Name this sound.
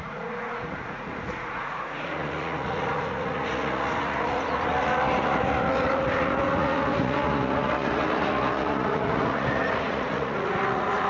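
race car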